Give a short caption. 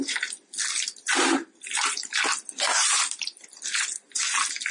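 A steel spoon stirring thick set custard and chopped fruit in a steel pot.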